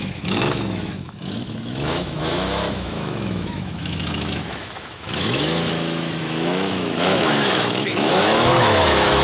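1978 AMC Pacer's engine revving hard several times, its pitch climbing and falling, as the car pulls away on gravel; the revs rise and hold loudest near the end.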